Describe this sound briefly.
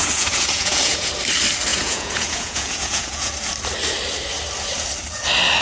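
Crackling and rustling in dry leaves and sticks, with many small snaps.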